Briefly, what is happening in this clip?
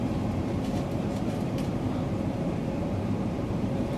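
Steady cabin noise inside an Airbus A380 on approach: a low rush of airflow and engine noise with a faint steady hum.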